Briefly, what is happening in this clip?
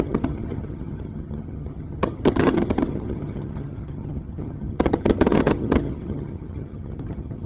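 Fireworks display.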